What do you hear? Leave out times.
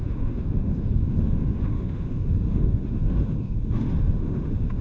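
Mountain bike rolling fast down a dirt singletrack: wind rumble on the microphone over the rattle of tyres and bike on the trail, with a few sharp knocks from bumps.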